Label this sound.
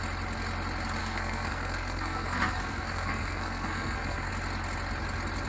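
bulldozer engine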